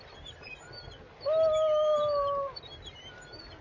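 Small birds chirping in short high notes throughout, and about halfway in a single loud held call, steady and slightly falling in pitch, lasting just over a second.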